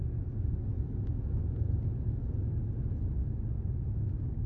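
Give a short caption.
Inside a moving car's cabin: steady engine hum and tyre rumble from highway driving. The engine's hum steps up and down in pitch a few times as the speed changes.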